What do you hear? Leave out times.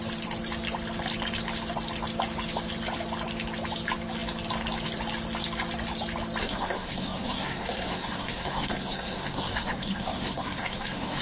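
Steady sound of running, trickling water with a constant low hum beneath it.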